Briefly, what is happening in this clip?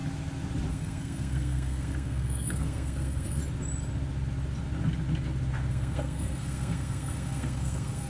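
CAT 307E2 mini excavator's diesel engine running steadily while digging, with sharp clanks and knocks scattered through it.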